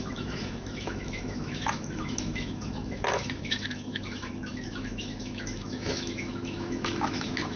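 Water trickling and dripping steadily over a low hum, with scattered light clicks of plastic aquarium-filter parts being handled and one louder knock about three seconds in.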